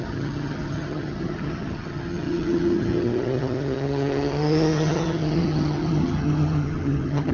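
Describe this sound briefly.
Motor vehicle engine accelerating.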